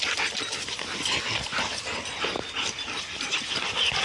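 Dogs close to the microphone, breathing and sniffing as they nose around, with scattered small clicks and one sharper click about two and a half seconds in.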